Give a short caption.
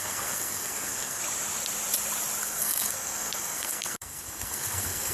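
Steady outdoor rushing of a river and wind at the shore.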